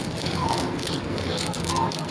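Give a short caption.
Glass marbles clicking and rattling faintly against each other as fingers spread and settle them in a layer, with a steady scatter of small ticks.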